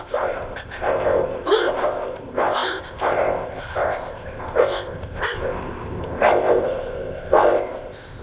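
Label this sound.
dog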